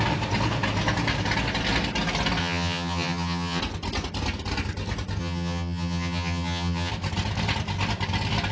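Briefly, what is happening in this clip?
Classic cars' engines running as they drive slowly past one after another.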